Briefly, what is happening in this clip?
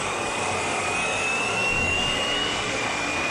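Electric bike's motor and main reduction gears spinning fast: a loud, steady whir with high gear whine that rises slowly in pitch.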